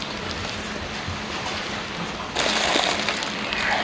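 Steady background hiss with a faint low hum. About two and a half seconds in, a louder rustling noise starts as a plastic fish bag is handled over an aquarium.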